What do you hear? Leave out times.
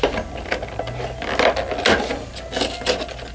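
Fingers prying and tearing open a perforated cardboard door on an advent calendar box: scattered cardboard clicks and scratches.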